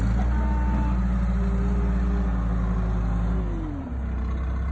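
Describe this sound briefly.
Case 445CT compact track loader's diesel engine running under load as it pushes gravel and raises its bucket.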